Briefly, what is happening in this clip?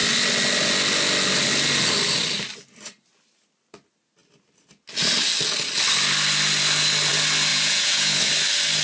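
Handheld power saw cutting through the wooden lath behind plaster.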